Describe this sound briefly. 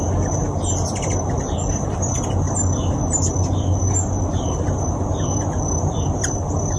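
Insects calling.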